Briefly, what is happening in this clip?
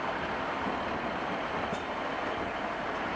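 A two-car diesel multiple unit rolling past on curved track: a steady rumble of wheels on rail, with scattered sharp wheel clicks.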